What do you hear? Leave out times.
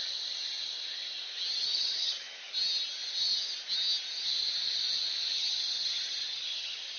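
Cicadas singing loudly: a steady high-pitched buzz broken by stretches of rapid pulsing.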